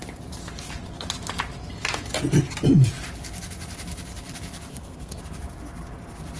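Paper seasoning packet crinkling and rustling while dry ranch dip mix is shaken out of it onto potatoes and butter, with light scratchy clicks. About two seconds in, two short voice sounds, like a mumbled word, are the loudest thing.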